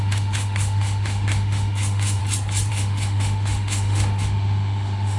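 Paintbrush spreading matte medium over a shed python skin in quick, short scratchy strokes, about four a second, stopping a little after four seconds in. A steady low hum runs underneath.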